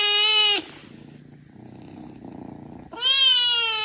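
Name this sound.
kitten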